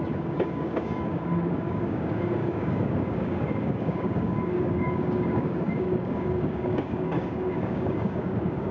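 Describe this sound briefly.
Sri Lankan rail car T1 515 running along the track, heard from its open side window: a steady running drone with wheel-on-rail noise and occasional clicks over rail joints.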